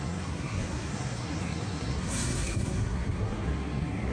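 Street traffic noise: a steady low rumble of road vehicles, with a short burst of hiss about two and a half seconds in and faint short chirps repeating about once a second.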